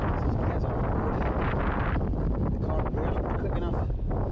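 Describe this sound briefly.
Strong wind buffeting the microphone in a steady low rumble, with frequent short knocks and rattles from a mountain bike rolling over uneven stone flagstones.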